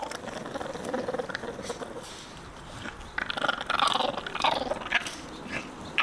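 French Bulldog puppies growling in bouts as they tear at and chew a whole raw chicken together: growling over shared food. The growls come near the start, again from about halfway through, and once more near the end.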